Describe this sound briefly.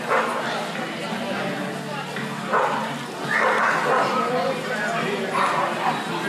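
A dog yipping and barking repeatedly in short bursts, over background voices.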